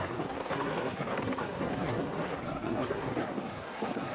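Close-up helicopter noise from a light Écureuil-type helicopter in a low hover. Rotor downwash buffets the microphone with a steady, heavy rush of wind.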